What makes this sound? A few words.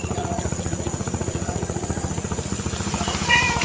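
cat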